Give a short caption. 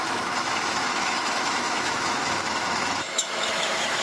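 A 5/8-inch end mill on a vertical milling machine cutting a slot in a forged steel spring hanger, the spindle and cut running steadily as the table is fed back and forth.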